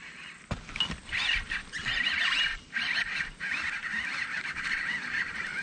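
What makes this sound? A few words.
bird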